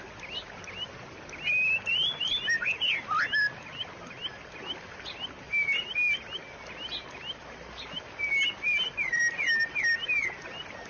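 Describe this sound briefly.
Birds chirping.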